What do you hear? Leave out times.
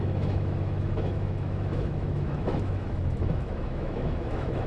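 KiHa 187 series diesel railcar running at speed: the diesel engine drones steadily over the rumble and clack of the wheels on the track.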